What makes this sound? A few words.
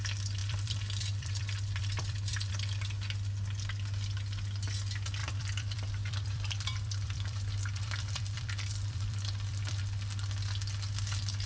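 deep frying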